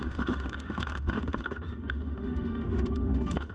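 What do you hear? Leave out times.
Handlebar-mounted camera on a mountain bike riding an off-road forest trail: wind buffeting the microphone, with the tyres running over dirt and rock and frequent short rattles and knocks from the bike jolting over bumps.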